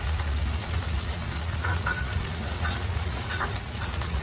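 Shrimp frying steadily in a hot pan, with ketchup and chili sauces just added on top.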